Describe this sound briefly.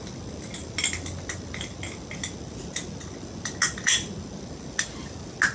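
Small hard-plastic toy parts and packaging being handled: scattered light clicks and taps at irregular intervals.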